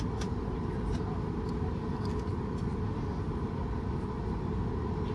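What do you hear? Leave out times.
Cabin noise of a Boeing 737 MAX 8 taxiing: the CFM LEAP-1B engines running at low taxi thrust, a steady hum with a steady high whine over it, heard from inside the cabin.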